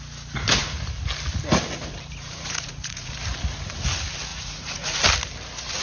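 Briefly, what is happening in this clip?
Banana plant trunk being chopped with a blade.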